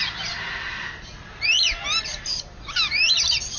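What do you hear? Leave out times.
A parrot calling in a long run of short, high squawks and chirps, irregularly spaced, some sliding quickly in pitch, with a few louder harsh squawks among them.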